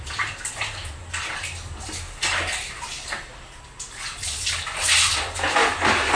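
Water splashing and sloshing in a plastic basin, in irregular bursts that grow louder and busier near the end.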